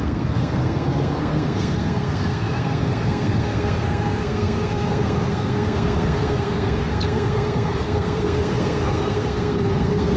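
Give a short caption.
Busy city street traffic: a continuous wash of engines and tyres from passing cars and buses, with a steady engine hum through most of it.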